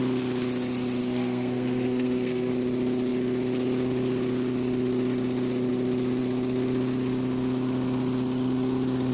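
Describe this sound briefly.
Push lawnmower's small engine running steadily at full speed, spinning a fan impeller in place of the blade, with a rush of air blowing from its chute.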